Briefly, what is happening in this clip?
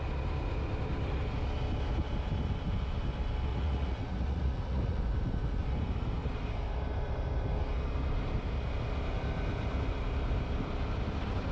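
Suzuki V-Strom 650 XT's V-twin engine running at road speed under heavy wind rumble on the microphone, its pitch drifting slowly up and down.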